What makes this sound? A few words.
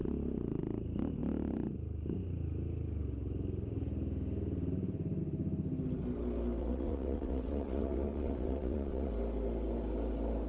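motorcycle engine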